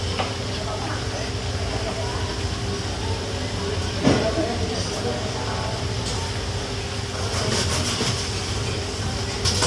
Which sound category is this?
Soundscapes > Indoors